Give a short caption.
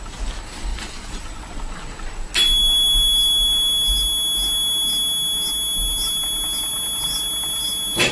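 Electrocautery unit giving a steady high-pitched beep while its pen electrode is energised on a mole: the tone marks the device firing.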